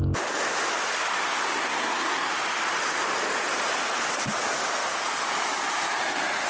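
For under a second, a steady low hum heard underwater in a live bait well, the kind its aerator pump makes. Then a sudden change to the steady rush of gentle surf washing on the beach, with a single soft knock about four and a half seconds in.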